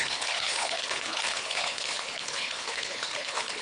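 Church congregation clapping, with scattered voices calling out in response.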